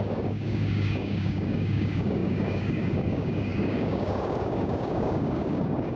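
John Deere 8800 self-propelled forage harvester running steadily under load as it chops grass and blows it into the trailer alongside: a steady engine drone with a faint high whine that comes and goes over it.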